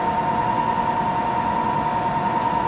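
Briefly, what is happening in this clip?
CNC mill spindle running steadily with a constant whine, spinning an end mill as it is edged toward the aluminium stock to touch off the part.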